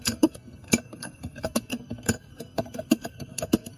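Irregular metallic clicks and light rattles, about three or four a second, from a hydraulic cutless bearing press and its chain. The jack is being worked to push the old rubber cutless bearing out of the boat's propeller-shaft strut, and the bearing is nearly out.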